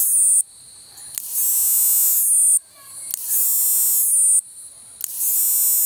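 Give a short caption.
Taiwan spiny-legged katydid singing.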